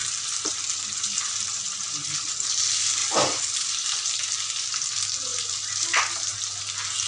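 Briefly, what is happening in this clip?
Egg masala sizzling gently in a kadai on a low flame while a steel spoon turns the halved boiled eggs. A few sharp clicks and scrapes of the spoon against the pan come through the sizzling.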